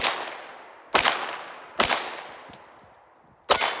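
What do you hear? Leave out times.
Glock 19 Gen 4 9 mm pistol firing: three quick shots.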